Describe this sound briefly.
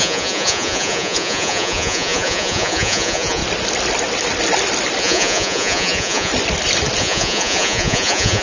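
Shallow mountain river rippling and gurgling over rocks, a steady rush of running water.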